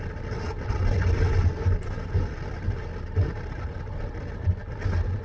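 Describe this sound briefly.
Motorcycle engine running at a steady cruise, with wind buffeting the helmet-mounted microphone in irregular low gusts.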